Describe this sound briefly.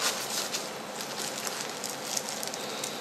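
Gloved hands digging through and crumbling loose, dark beetle-rearing soil in a plastic tray: the thin plastic gloves crinkle and the soil crackles and rustles.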